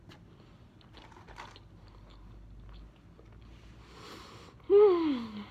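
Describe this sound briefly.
Soft closed-mouth chewing of a mouthful of chocolate éclair pie, with faint wet mouth clicks.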